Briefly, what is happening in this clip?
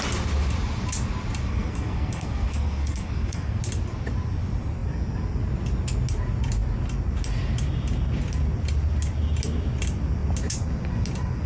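An ignition spark snapping across the gap of a spark plug clamped in a vise, heard as an irregular series of sharp ticks. Each tick comes as the rebuilt distributor's shaft is turned by hand to open the points. The spark is weak.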